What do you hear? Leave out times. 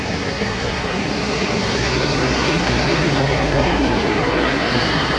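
A procession of large modern farm tractors driving past one after another, their diesel engines and big lugged tyres running loud and steady on the tarmac.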